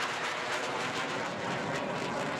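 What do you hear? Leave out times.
Airplane engine noise, loud and steady.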